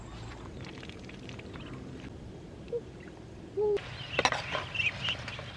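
Steady low outdoor rumble for most of the clip. Near the end comes a clatter, then short high peeping calls from ducklings.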